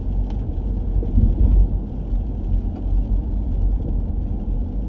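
Low, steady rumble inside a running car's cabin.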